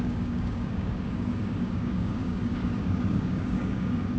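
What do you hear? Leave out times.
A ship's engines and machinery running with a steady low drone, a faint higher whine above it and a couple of faint clicks.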